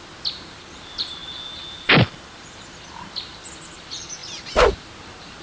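Two quick downward-sweeping whooshes, about two and a half seconds apart; the second is louder and ends in a low thud. Faint, scattered bird chirps sound between them.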